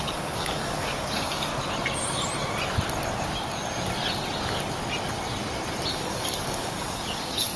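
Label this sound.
outdoor ambience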